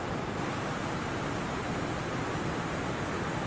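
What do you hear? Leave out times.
Water rushing over a low river weir in a steady, even roar of white water. The river is running high with spring snowmelt.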